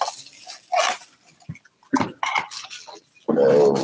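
Scattered short crinkles, taps and scrapes of a Panini Obsidian Soccer cardboard box being opened and its single foil-wrapped pack handled. Near the end there is a brief low hum-like voice sound.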